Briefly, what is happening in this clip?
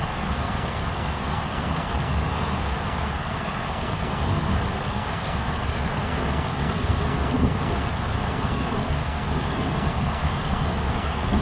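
Steady rain during a thunderstorm, under a low rumble of thunder that swells and fades, picked up by a camera microphone.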